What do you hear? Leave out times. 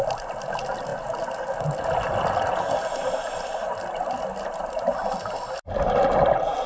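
Underwater noise picked up by a diver's camera: a steady watery hiss and bubbling from scuba breathing.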